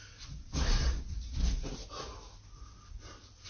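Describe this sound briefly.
Heavy panting from a man doing bends and thrusts.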